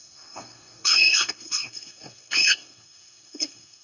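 Two short, loud puffs of breath blown through a metal blow pipe into the wood fire of a mud chulha, about a second and a half apart, fanning the flames under the frying pan.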